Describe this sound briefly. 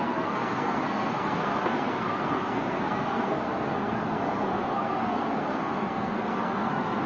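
A steady din of distant engines, with no single machine standing out.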